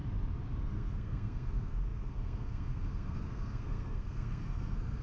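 Swaraj 733 FE tractor's three-cylinder diesel engine running steadily while the tractor drives along the road, a continuous low rumble.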